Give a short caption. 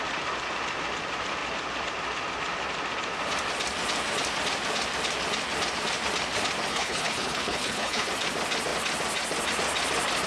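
Steam-powered sawmill machinery running with a fast, steady clatter.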